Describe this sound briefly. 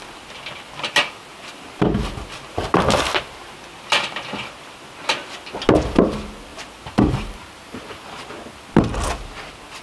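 Short rounds of seasoned ash cordwood thrown down one after another, knocking against each other and landing on sand: a string of irregular sharp wooden knocks, some in quick pairs.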